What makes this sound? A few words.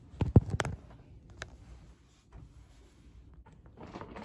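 plastic bag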